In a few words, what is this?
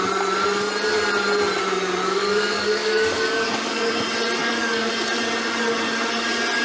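meat grinder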